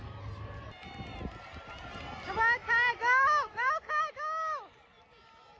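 A spectator's high-pitched voice shouting encouragement at a sprint race, about six loud yells in quick succession starting about two and a half seconds in, over a faint background of crowd voices.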